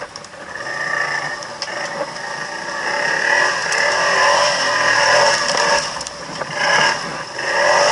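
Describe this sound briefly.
ATV engine revving in repeated surges as the quad churns through mud and brush, with scraping and clattering of branches against the machine.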